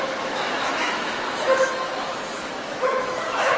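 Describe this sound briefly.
Small dogs yapping and barking again and again over the steady chatter of a crowd.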